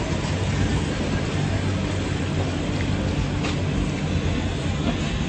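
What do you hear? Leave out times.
Steady low rumble of city street background noise, with no distinct events.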